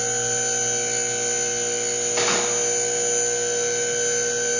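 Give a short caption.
Hydraulic car lift's electric pump motor running as it raises the car.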